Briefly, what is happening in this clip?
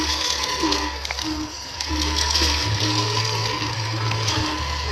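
Drivetrain of a 1/10-scale RC crawler jeep.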